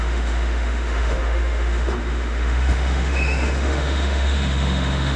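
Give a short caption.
Takeuchi compact track loader's diesel engine running steadily with a deep hum as the machine drives off on its tracks.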